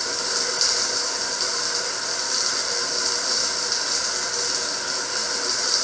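Covered pot cooking on a ceramic stovetop: a steady hiss with faint crackling, steam escaping from under its lid.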